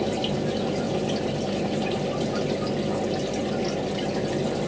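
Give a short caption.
Aquarium water trickling and dripping steadily, with many small drip-like ticks over a constant low hum.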